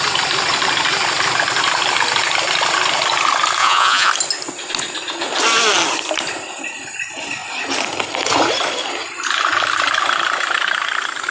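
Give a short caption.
A Shimano SLX baitcasting reel cast and wound in again and again.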